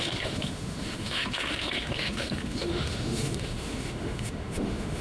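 Cooking oil poured in a thin stream into a large aluminium pot of water with whole spices, then salt poured in: trickling and splashing in uneven bursts, the biggest at the start and about one and a half seconds in.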